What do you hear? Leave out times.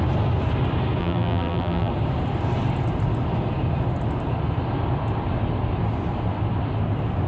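Steady road and engine noise inside a car's cabin at highway speed: a continuous low rumble with tyre hiss.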